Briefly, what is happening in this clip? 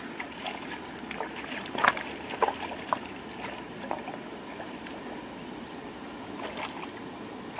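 Water sloshing and lapping.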